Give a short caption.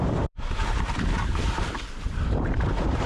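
Wind buffeting the microphone of a skier's action camera, mixed with the hiss and scrape of skis carving soft spring corn snow at speed.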